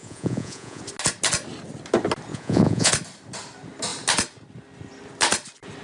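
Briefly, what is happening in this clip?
Sharp, irregular wooden knocks and clacks, about a dozen, as a pine frame is shifted, lifted and set down on a wooden workbench.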